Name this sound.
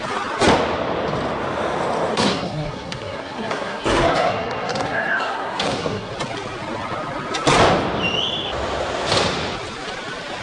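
skateboard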